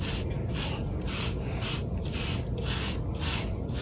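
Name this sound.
hairbrush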